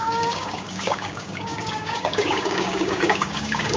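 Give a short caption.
Kitchen tap running into a plastic basin in a stainless steel sink, with water splashing as hands wash leafy greens in it.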